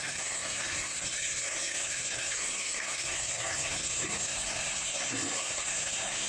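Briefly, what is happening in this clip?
Hot oil sizzling steadily in a pan where whole slit brinjals are frying.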